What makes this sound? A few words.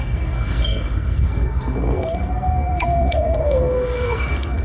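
rooster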